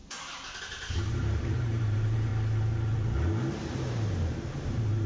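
Toyota Tacoma cold start through its stock OEM exhaust, heard at the tailpipe: the engine fires with a sudden burst, then settles into a steady fast idle, with a brief rise and fall in pitch midway.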